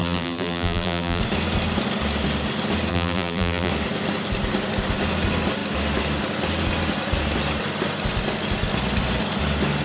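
A Douglas C-47 Skytrain's twin radial piston engines running at idle on the ground, a steady, heavy rumble.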